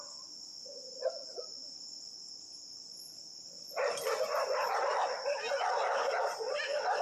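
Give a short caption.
Crickets chirring steadily.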